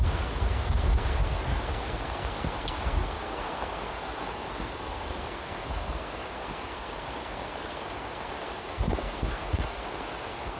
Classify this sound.
Soundscapes > Nature